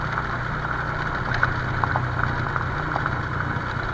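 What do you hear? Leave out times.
Motorcycle engine running steadily at low road speed, its low hum stepping slightly up and down with the throttle, with scattered faint ticks over it.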